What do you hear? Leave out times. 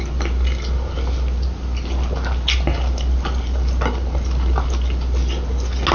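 Close-miked chewing and biting of seafood in spicy gravy, wet mouth sounds with scattered crunches and clicks.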